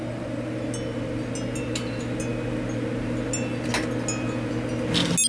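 Sound-design drone for an intro card: a steady low hum with held tones above it and scattered faint, chime-like glints. It ends in a brief louder flourish, then cuts off suddenly near the end.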